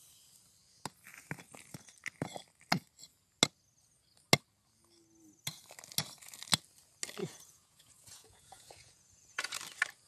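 A small hand pick striking and scraping through stony, gravelly soil, making a string of sharp clinks and knocks of metal on rock. The strikes are spaced out at first and come quickly one after another in the last few seconds.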